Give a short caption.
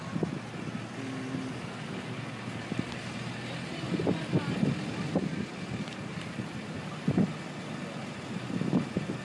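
Fire company pickup truck and other parade vehicles rolling slowly past at walking pace, engines running.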